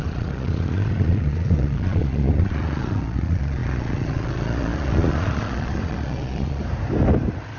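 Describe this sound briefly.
ATV engines running while riding, with wind rumbling on the microphone.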